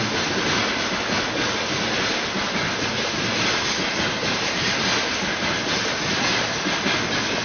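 A train passing on the railway, a steady loud noise of its wheels on the rails.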